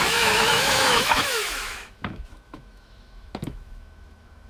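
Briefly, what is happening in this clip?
Greenworks Pro 80V battery chainsaw cutting through 2x6 lumber: the electric motor's whine, wavering in pitch.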